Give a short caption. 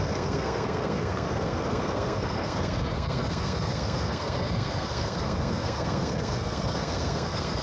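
Loud, steady rumble and rush of a moving pace vehicle running alongside a power move of EMD SD90/43MAC diesel locomotives, with wind on the microphone and faint steady hums.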